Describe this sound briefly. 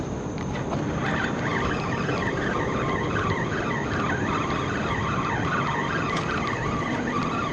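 Water washing against a kayak hull as it moves, over a steady rush of water and wind.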